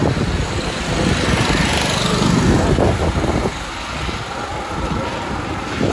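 A small motor vehicle's engine running close by, loud for the first three and a half seconds and then dropping away.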